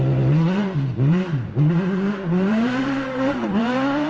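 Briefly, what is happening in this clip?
Rally cars at full throttle on a dirt-and-grass stage. Engines repeatedly rev up and drop away as the drivers shift and lift.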